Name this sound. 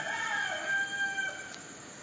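rooster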